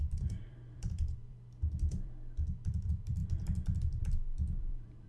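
Typing on a computer keyboard: a quick, irregular run of key clicks with short pauses, thinning out near the end.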